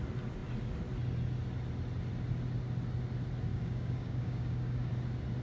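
A steady low hum of the hall's background. Near the end come two sharp clacks of snooker balls being struck as a shot is played, the second the louder.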